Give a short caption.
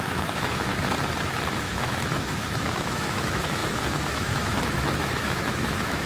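Heavy rain falling steadily.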